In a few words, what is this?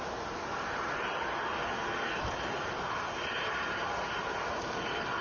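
engine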